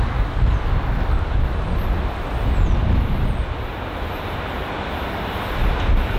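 Diesel locomotive approaching slowly with a train of passenger carriages, its engine rumbling, with wind buffeting the microphone.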